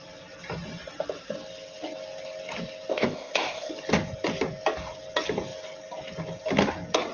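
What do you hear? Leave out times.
Wooden spoon stirring and knocking against an aluminium cooking pot, over a soft sizzle of adobo sauce frying with cut okra.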